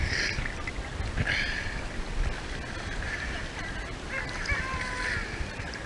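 Seawater lapping and sloshing around a camera held at the water's surface, with a low rumble and splashes about once a second. A faint bird call about four and a half seconds in.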